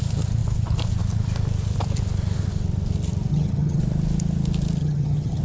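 A small engine running steadily as a low, even rumble, with a few light clicks and knocks over it.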